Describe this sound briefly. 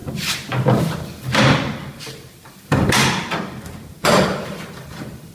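Sharp knocks and clunks as the plastic outer-tub parts of a top-loading Sanyo washing machine are handled during disassembly.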